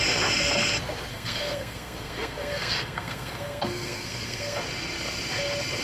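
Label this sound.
patient monitor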